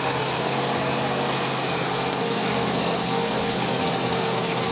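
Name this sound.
car engine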